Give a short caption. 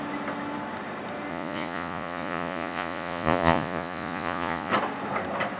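CAT 320D hydraulic excavator working: its diesel engine running under load with a steady hum and a whining tone that comes and goes as the hydraulics work.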